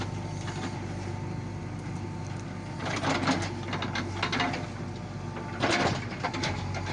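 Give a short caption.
JCB 3DX Eco backhoe loader's diesel engine running steadily under load as the backhoe arm works, with repeated sharp cracks and knocks as the bucket scrapes and tears through dry brush.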